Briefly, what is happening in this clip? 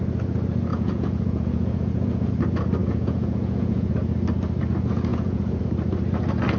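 Engine of a ride-on miniature train running at a steady pace, with scattered clicks and clatter from the wheels on the track.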